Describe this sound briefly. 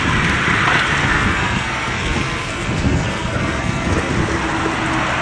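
Wind rumbling on a phone microphone while cycling, mixed with the steady rush of motorway traffic passing alongside.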